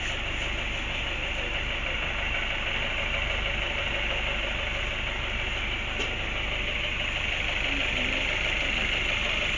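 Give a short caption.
A vehicle engine idling steadily, a continuous rumble and hum that does not change.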